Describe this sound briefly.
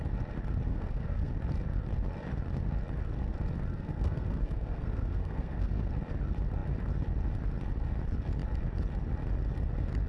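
Loud, steady wind buffeting the microphone of a camera mounted on a bicycle riding at speed, a low rumbling rush.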